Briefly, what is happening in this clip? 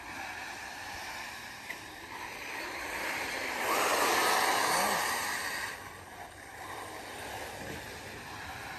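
Several ARRMA Typhon 6S brushless electric RC buggies racing on a dirt track.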